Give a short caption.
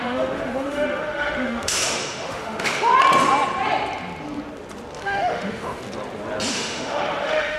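Steel longsword blades clashing a few times during sparring, each clash ringing and echoing through a large hall, with footfalls and voices between.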